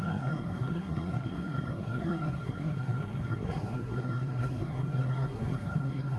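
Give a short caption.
Cabin noise inside a Boeing 777-200 airliner descending on approach: a steady low drone from the twin engines and airflow, with a thin steady whine above it.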